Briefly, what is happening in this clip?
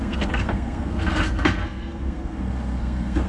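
Komatsu PC88MR-8 excavator's diesel engine running under load, heard from inside the cab, as the machine tracks along a trailer deck and down the ramps, with repeated clanks and knocks from the steel tracks on the deck and ramps.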